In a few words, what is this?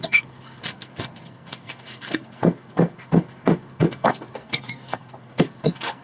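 masonry hammering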